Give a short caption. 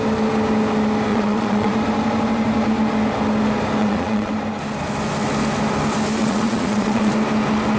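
Fendt 720 Vario tractor and its Herder flail mowing-and-suction arm running steadily while mowing a ditch bank.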